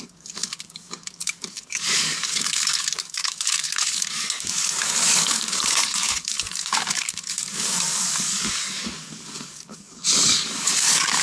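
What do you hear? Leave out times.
Thin plastic bag rustling and crinkling as a hand rummages in it, in several long bursts with short breaks.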